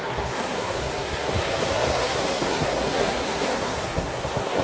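Ocean surf washing steadily on a sandy beach, with wind gusting over the microphone.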